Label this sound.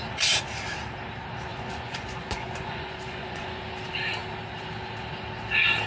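knocks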